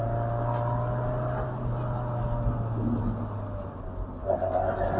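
MG TF's four-cylinder engine running steadily as the car drives with the roof down, over a constant drone of road and wind noise. The engine note eases off and picks up again near the end, where a short thump sounds.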